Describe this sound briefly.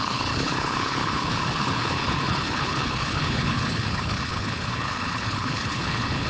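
Husaberg FE570 dirt bike's single-cylinder four-stroke engine running steadily under way on a dirt trail, mixed with rushing wind noise on a helmet-mounted microphone.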